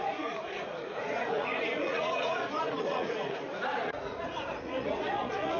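Several people talking over one another, indistinct chatter that goes on without a break.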